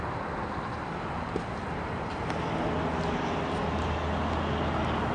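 Turbocharged Scion FR-S's flat-four engine idling steadily, a low hum that grows a little firmer about two and a half seconds in.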